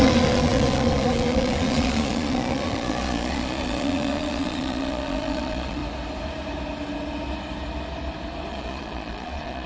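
An E464 electric locomotive at the tail of a passenger train passes and pulls away. The running noise fades steadily, with a steady whine over it.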